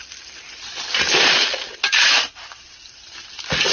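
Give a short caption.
Hand digging tool working sand and gravel.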